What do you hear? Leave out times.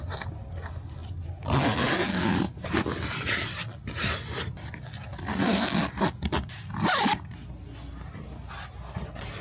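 Irregular rubbing and scraping of hands and tools working on a car seat's upholstery, with occasional louder knocks and rustles.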